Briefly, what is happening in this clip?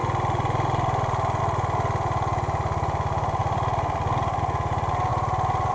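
Small dual-sport motorcycle engine running at a steady cruising speed while riding a rough dirt road, heard from the rider's position.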